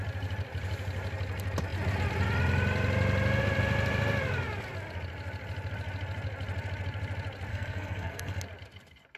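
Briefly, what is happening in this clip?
Citroën 2CV's air-cooled flat-twin engine being started by remote control.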